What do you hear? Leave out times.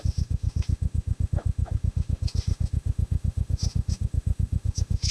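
Soft paper rustling with a few light clicks as Bible pages are turned, over a steady, rapid low pulsing hum.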